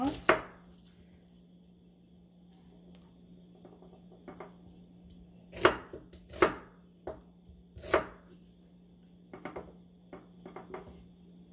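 Kitchen knife cutting an onion into chunks on a wooden cutting board. A few separate sharp knocks of the blade meeting the board, the loudest about five and a half seconds in, just before seven and past eight, with a cluster of lighter taps near the end.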